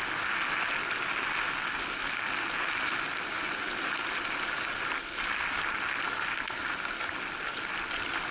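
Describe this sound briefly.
Electric bike riding over a dirt forest track: a steady rolling and rushing noise of tyres on the ground, with scattered clicks and rattles.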